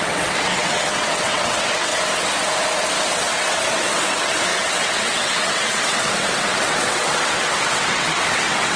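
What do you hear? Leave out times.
O-gauge model train cars rolling close past on metal track: a steady, loud clatter of metal wheels on the rails.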